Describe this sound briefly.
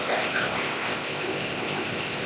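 Ride noise inside a moving Mascarello Gran Via city bus on a Volksbus 17-230 OD diesel chassis: a steady rush of road and tyre noise with cabin rattles.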